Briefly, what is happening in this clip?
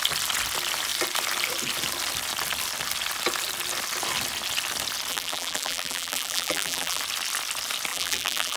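Cauliflower florets frying in hot oil in a pan.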